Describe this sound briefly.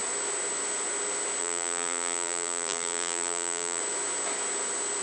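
Steady room tone: an even hiss with a faint high whine and a low hum.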